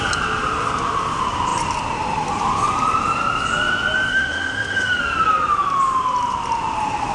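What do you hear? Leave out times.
A wailing siren.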